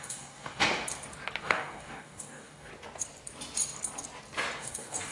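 Two dogs playing tug of war over a toy: irregular scuffling and sharp sudden knocks as they tussle on a rug, mixed with dog noises.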